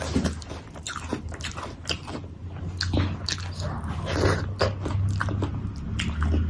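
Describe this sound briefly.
Close-miked chewing of a mouthful of rice and egg curry eaten by hand, with many short, sharp mouth clicks and crunches.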